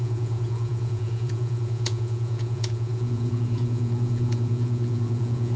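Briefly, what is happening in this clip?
A steady low machine hum.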